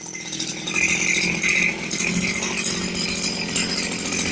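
Tanaka brush cutter engine running, revving up about a second in and held steady at high revs.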